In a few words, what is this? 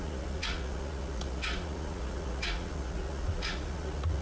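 clock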